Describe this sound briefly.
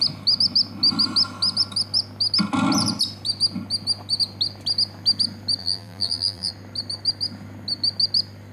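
A young chick peeping.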